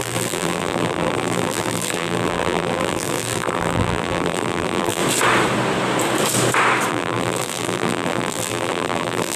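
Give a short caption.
Kitchen knife chopping cabbage on a plastic cutting board.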